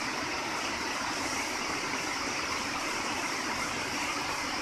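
Long-arm industrial sewing machine running steadily as fabric is fed under the needle.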